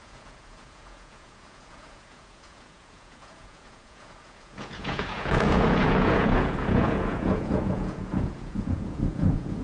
Sound effects > Natural elements and explosions
Lightning strike HQ
The sound of a lightning strike recorded in the city. The Tascam Portacapture X8 recorder was used.
thunderclap, lightning, thunderstorm, nature, weather, explosion, rain, thunder, sparks, storm, electricity, strike, impact, thunder-storm, field-recording